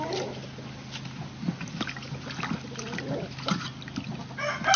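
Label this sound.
rooster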